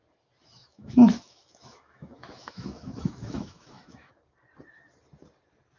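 A woman's brief "hmm" about half a second in, followed by the rustle and shuffle of a heavy quilt being handled and turned over on a table for a second or two, then only faint small sounds.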